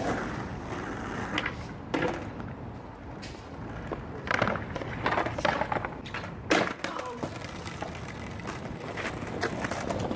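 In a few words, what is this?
skateboard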